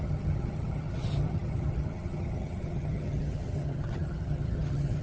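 Steady low engine rumble heard from inside a vehicle's cabin, with a brief hiss about a second in.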